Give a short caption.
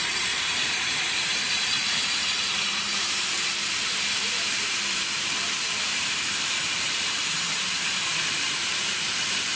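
A 250 single-phase floor grinder running steadily with its grinding head on concrete, giving an even, unbroken hissing noise that is strongest in the upper range.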